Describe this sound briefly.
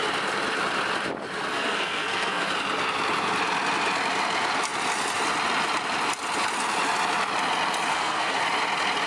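Engine-driven grinding mill running steadily, crushing gold-bearing ore into powder with a dense, continuous machine noise.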